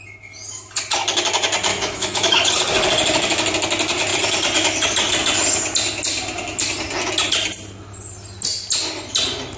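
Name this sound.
marmoset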